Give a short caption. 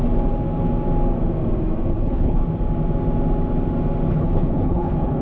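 Kubota M5-091 tractor's four-cylinder turbo-diesel engine running while plowing snow.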